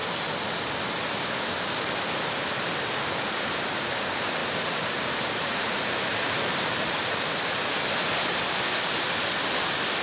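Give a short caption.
Muddy floodwater pouring over the spillway of an overflowing small dam: a steady, even rush of falling water.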